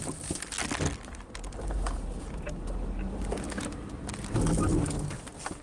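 Car cabin noise as the car brakes hard with its hood blown open against the windshield: sharp knocks at the start and about a second in, then a low road rumble, and a louder burst near the five-second mark.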